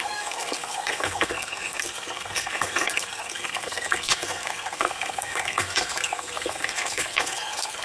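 Leather being hand saddle-stitched in a wooden stitching clamp: irregular light clicks and ticks of the steel needles and thread as they are passed through the stitch holes and pulled tight, with one sharper click a little under halfway through.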